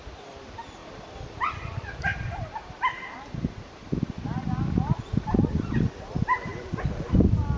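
A dog giving several short, high yips and barks over a few seconds, with low rumbling noise on the microphone growing louder in the second half.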